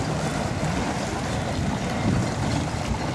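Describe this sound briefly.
Wind buffeting the camera's microphone, a steady low noise with no distinct events.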